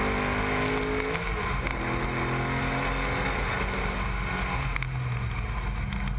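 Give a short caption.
Onboard sound of the CorteX Xecution Ford Mustang race car's engine under hard acceleration on track, buried in heavy wind and road rumble. The engine note climbs and falls with gear changes.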